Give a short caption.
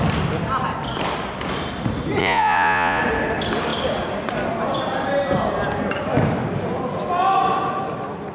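Badminton play echoing in a large gym hall: sharp racket strikes on the shuttlecock, footfalls and brief shoe squeaks on the wooden court floor.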